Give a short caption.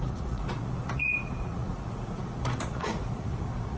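Panasonic NA-F90A4 washing machine's control panel beeping as its buttons are pressed.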